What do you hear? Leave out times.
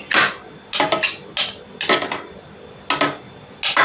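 Metal spoon scraping and tapping against a plastic food-processor bowl as thick tomato and pepper paste is scooped in and knocked off. It is a string of short clicks and scrapes.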